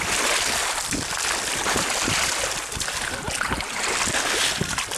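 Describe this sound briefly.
Choppy lake water splashing and slapping against the hull of a moving boat, with irregular knocks and splashes, over wind rumbling on the microphone.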